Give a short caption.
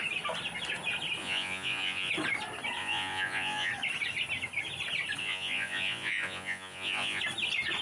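A flock of Barred Plymouth Rock chicks peeping constantly around their feed.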